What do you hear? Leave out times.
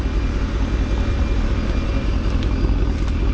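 Porsche Panamera Turbo's twin-turbo V8 idling steadily through a REMUS stainless steel sport exhaust.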